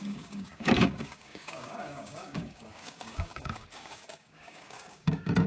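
Knocks and thumps of someone climbing a boat's stainless-steel boarding ladder into the fibreglass hull, with two heavier thumps, one about half a second in and another near the end.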